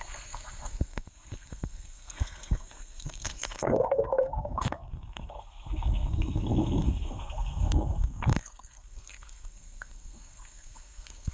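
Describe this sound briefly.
Pool water splashing and sloshing around a swimming West Highland White Terrier, heard close at the water's surface.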